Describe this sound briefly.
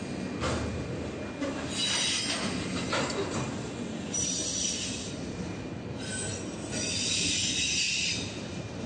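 Union Pacific intermodal and auto-rack freight cars rolling past.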